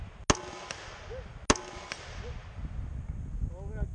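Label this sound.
rifle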